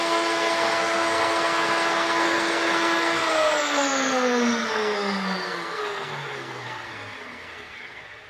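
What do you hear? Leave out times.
Router in a router table switched on.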